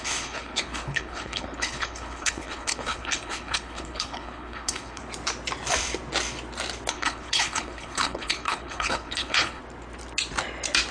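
Close-miked chewing of a mouthful of food: a run of wet mouth clicks and smacks, several a second and irregular.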